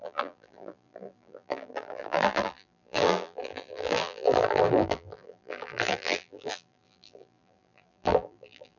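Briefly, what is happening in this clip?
Hard plastic toy kitchen appliances being handled: the doors and drawer of a toy fridge, microwave and oven opening, snapping shut and clattering in a run of sharp clicks and knocks.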